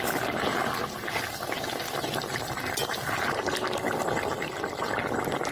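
Shrimp and pumpkin curry boiling hard in a metal wok, bubbling and crackling with many small pops, while a metal spatula stirs through it. The sound cuts off suddenly near the end.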